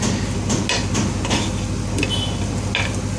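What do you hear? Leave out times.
A steel spoon turning pieces of palak vadi frying in shallow oil with sesame seeds: scattered light ticks and clinks against the pan, over a faint steady low hum.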